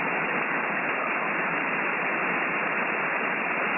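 Steady hiss of shortwave band noise from an RTL-SDR v3 receiver in upper-sideband mode on the 20-metre amateur band, tuned between stations with no signal coming through. The receive filter gives it a thin, radio-like sound with no deep lows or high treble.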